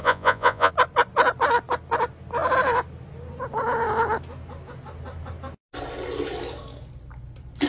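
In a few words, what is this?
chicken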